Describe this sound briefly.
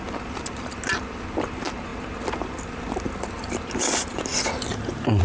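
Close-miked mukbang eating: a person chewing spoonfuls of meatball soup with noodles.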